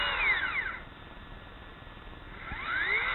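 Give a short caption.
Electric drill with a long bit boring centre holes into sawn wooden discs.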